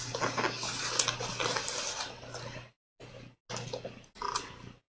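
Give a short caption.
Rustling with soft clicks and knocks from a cat being handed over and held against the microphone. It cuts in and out in short stretches over a faint low hum.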